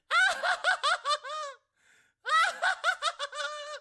Sound effects > Human sounds and actions
puppet laugh 2
giggle, laugh